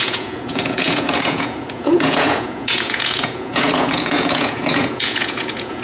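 Plastic Sharpie markers clattering against one another as they are pulled from a crowded cup and set down: a quick, irregular run of light clicks and clacks.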